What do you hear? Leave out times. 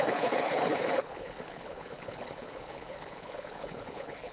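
Forest stream running.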